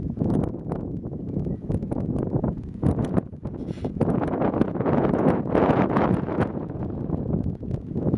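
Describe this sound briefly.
Wind buffeting the microphone: a low, uneven rush that swells and drops in gusts.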